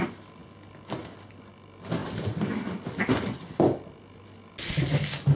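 Fabric rustling and light knocks from a cat pushing its way into a small pop-up play tent, coming in short patches, with one sharp click about three and a half seconds in.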